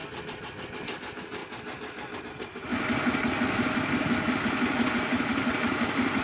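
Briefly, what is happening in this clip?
Walking tractor's single-cylinder engine running with a rapid, even chugging.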